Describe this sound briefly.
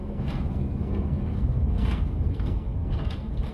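Bus interior while the bus is moving: a steady low engine and road rumble, with short rattles and creaks from the bus's fittings.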